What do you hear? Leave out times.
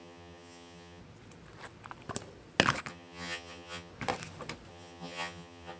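Slime being handled and pressed into a plastic tub.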